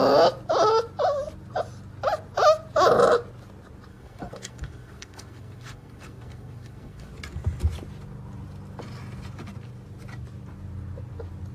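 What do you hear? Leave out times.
Four-week-old mastiff puppies whining and crying.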